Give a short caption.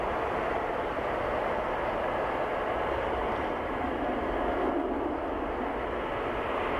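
Steady, even jet noise from an Airbus A380-861 airliner on final approach, its four Engine Alliance GP7200 turbofans running at approach power.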